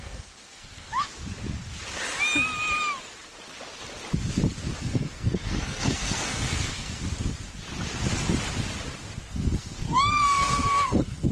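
A person's high-pitched shouts while riding a rope swing: a short one about two and a half seconds in and a long, held one near the end that rises, holds and falls. From about four and a half seconds in, wind rushes and rumbles on the microphone.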